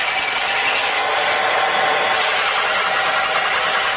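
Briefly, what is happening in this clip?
Hand chisel cutting into a large wooden log spinning on a wood lathe: a steady rasping scrape of the blade shaving the wood, with the lathe running underneath.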